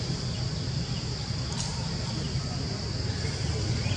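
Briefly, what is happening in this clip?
Outdoor ambience.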